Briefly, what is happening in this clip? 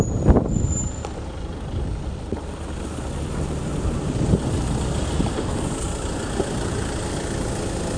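Motor vehicle engine and road traffic, mostly a steady low rumble.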